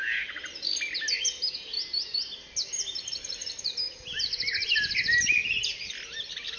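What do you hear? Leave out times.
Songbirds singing, with many quick chirps and fast trills coming and going in clusters.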